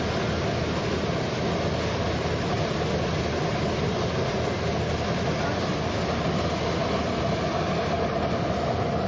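BOLIDA Rotexmaster wood-pellet biomass burner running with flame jetting from its nozzle: a loud, steady rushing noise of its combustion blower and flame.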